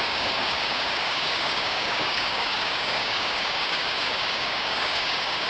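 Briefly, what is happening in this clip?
Hailstorm: large hailstones and heavy rain pelting the ground and the porch roof in a loud, steady, dense patter.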